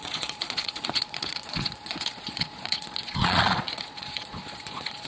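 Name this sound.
horse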